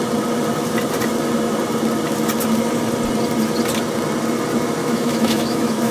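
Steady low electrical hum of room tone, with a few faint soft ticks scattered through it.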